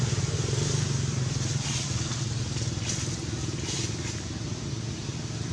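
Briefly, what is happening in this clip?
A steady low engine-like rumble.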